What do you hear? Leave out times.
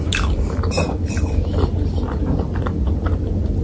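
Close-miked eating sounds: biting meat off a mutton bone and chewing curry, with many short wet mouth clicks, over a steady low hum.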